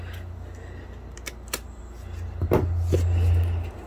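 A few small clicks and crackles of fingers picking at the cellophane wrap on a small cardboard box, over a low rumble.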